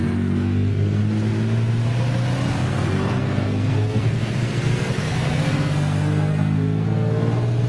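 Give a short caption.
Toyota Tacoma X-Runner pickups with 4.0-litre V6 engines driving past one after another, the engine note rising in pitch as each truck pulls away at low speed.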